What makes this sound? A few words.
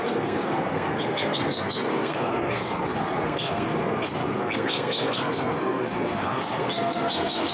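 animal calls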